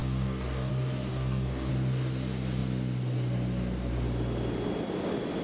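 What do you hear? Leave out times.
Loud cabin noise inside a Transall C-160 transport aircraft in flight: the steady drone of its turboprop engines over a rushing roar.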